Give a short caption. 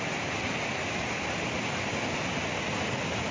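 Steady roar of a large waterfall crashing onto rocks close by, a dense rush of white water.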